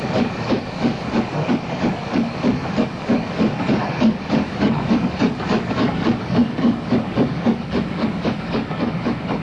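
Double-headed steam train, a Highland Railway 'Jones Goods' 4-6-0 and a Black 5, pulling away: a steady rhythmic beat about three times a second over a hiss of steam, easing off slightly near the end.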